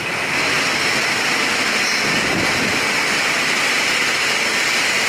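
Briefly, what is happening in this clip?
Loud, steady din of bottling-plant machinery on a factory floor, with a few faint high steady tones in it.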